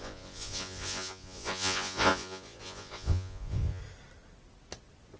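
Rustling and crinkling of a mailing packet being handled and searched through by hand, with scattered light clicks and two dull thumps a little over three seconds in.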